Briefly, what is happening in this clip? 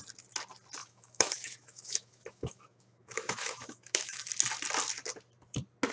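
Wrapping on hockey trading card packs being torn open and crinkled in irregular spells, with a few sharp taps in between.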